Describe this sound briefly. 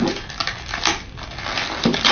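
A small cardboard blind box being pulled open by hand and a paper wrapper unfolded: irregular crinkling and rustling with sharp crackles.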